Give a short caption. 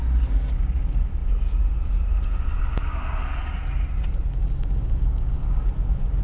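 Steady low road and engine rumble heard inside a moving car's cabin.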